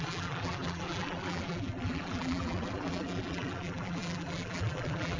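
Boeing 737 airliner's jet engines during touchdown and rollout on the runway: a loud, steady rush of jet noise.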